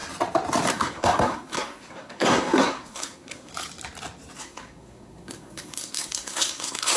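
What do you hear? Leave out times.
Panini Select football mega box being pulled open and foil card-pack wrappers crinkling and tearing, in irregular rustles and crackles with a couple of quieter pauses.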